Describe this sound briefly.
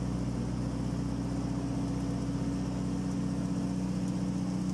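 Automatic girth welding carriage running along a tank seam.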